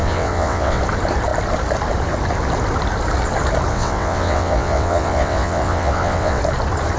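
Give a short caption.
Beaver gnawing and chewing on a twig, a run of small irregular crunching clicks, over a steady trickle of running water.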